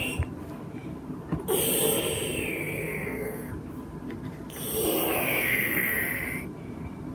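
A person breathing loudly and slowly: a short breath at the start, then two long, hissy breaths of about two seconds each, falling in pitch.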